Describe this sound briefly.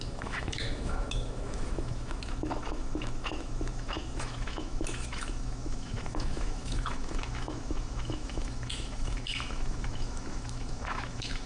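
Close-miked chewing of rice and green beans: steady wet mouth sounds with many small irregular clicks and crunches, and now and then a spoon and fork tapping and scraping on a plate.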